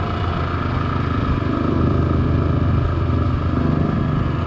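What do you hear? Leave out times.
Off-road motorcycle engine running while being ridden, its pitch rising and falling with the throttle.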